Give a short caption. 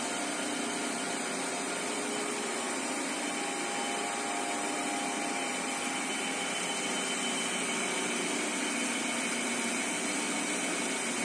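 A high-speed tissue-paper slitting machine running steadily, its rollers and fast-moving paper web making an even whooshing machine noise with a thin high whine.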